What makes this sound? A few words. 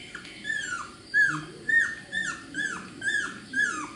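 puppy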